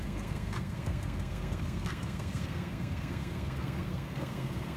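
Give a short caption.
Small wooden boat under way: its engine runs steadily, with wind buffeting the microphone and water rushing past the hull.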